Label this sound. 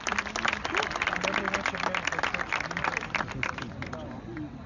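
applause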